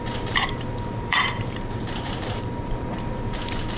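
Stainless steel tongs clinking against a metal ring mold and ceramic plate while slaw is packed in: a few sharp metallic clicks, the loudest about a second in.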